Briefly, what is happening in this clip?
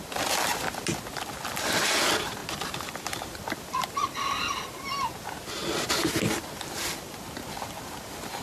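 Rustling and handling noises from work at a table.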